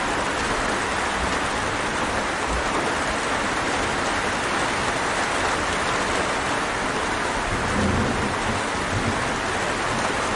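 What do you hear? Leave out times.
Steady rain falling, an even hiss.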